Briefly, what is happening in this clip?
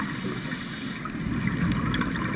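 Scuba regulator exhaust bubbles heard through an underwater camera housing.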